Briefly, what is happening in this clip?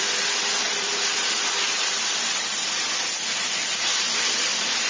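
Shredded cabbage and carrot sizzling with a steady hiss in a hot wok as they are stir-fried with a spatula, with a few light knocks of the spatula against the pan.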